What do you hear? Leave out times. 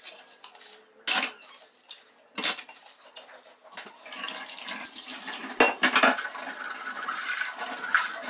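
Dishes being washed by hand at a stainless-steel sink: containers clink and knock as they are scrubbed.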